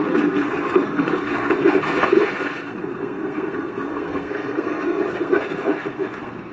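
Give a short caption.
Lake water splashing and churning as a German Shepherd wades through the shallows.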